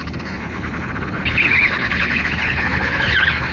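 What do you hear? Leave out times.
Emperor penguin chick calling.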